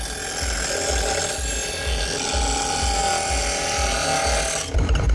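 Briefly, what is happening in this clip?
Bench grinder wheel grinding the steel edge of an old hatchet head.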